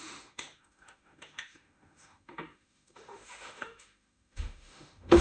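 Art supplies handled on a wooden tabletop: light rustles and small clicks, then a solid knock near the end as something is set down on the wood.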